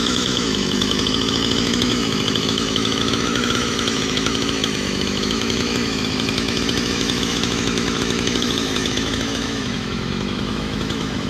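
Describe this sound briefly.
Chainsaw idling.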